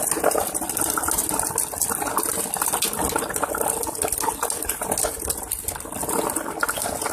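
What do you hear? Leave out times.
Rustling and many small clicks from a handheld phone being carried while walking, over a steady high hiss.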